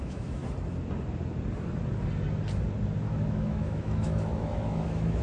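A large bus engine idling: a steady low hum that grows louder about one and a half seconds in.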